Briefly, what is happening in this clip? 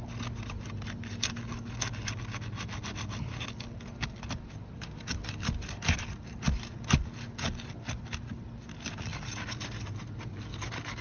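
A flat hand tool scraping and prying under the tabs of Tamko asphalt shingles, breaking the sealant strip loose, with gritty scrapes and sharp clicks now and then.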